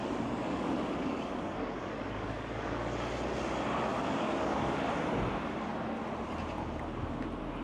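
City street traffic: cars passing with engine and tyre noise. The noise swells to its loudest about halfway through and eases off near the end.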